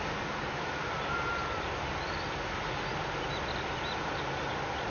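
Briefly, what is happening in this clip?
Steady outdoor background noise: a low rumble under an even hiss, with faint short chirps scattered through it.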